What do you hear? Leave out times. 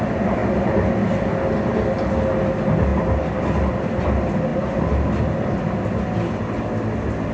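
Edinburgh tram (CAF Urbos 3) in motion, heard from inside the passenger saloon: a steady rumble of wheels on rail with a faint even hum.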